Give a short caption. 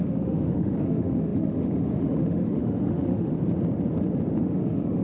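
Airbus A320-232 cabin noise while taxiing onto the runway: a steady rumble of the IAE V2500 engines at low thrust and the cabin air, heard inside the cabin, with no rise in pitch or level.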